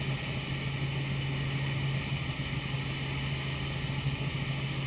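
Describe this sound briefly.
Robinson R44 Raven II helicopter in flight, heard from inside the cockpit: a steady drone of the rotors and six-cylinder piston engine, with a strong low hum that holds constant throughout.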